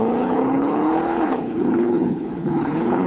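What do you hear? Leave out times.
A high-performance car engine running steadily.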